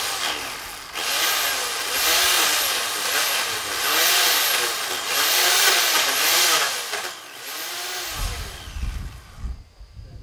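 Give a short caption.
Chainsaw cutting into oak.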